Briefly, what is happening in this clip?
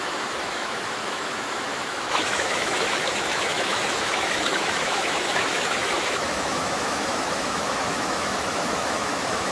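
Waterfall rushing steadily, a constant wash of falling water. Its loudness and tone change abruptly a few times.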